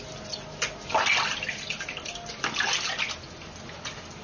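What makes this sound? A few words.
water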